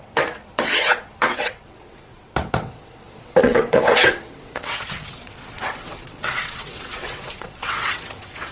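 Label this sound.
flour mixing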